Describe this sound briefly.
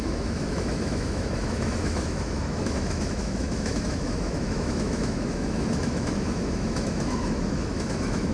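Freight train cars rolling past, a steady loud noise of steel wheels running on rail: a long string of oil tank cars.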